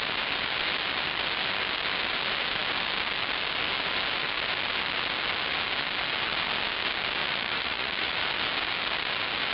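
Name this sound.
radio static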